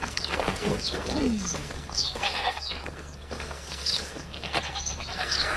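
Goat bleating.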